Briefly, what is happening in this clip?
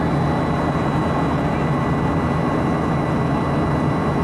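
Boeing 737-700 cabin noise: the steady roar of the CFM56-7B engines and airflow, heard from a passenger seat.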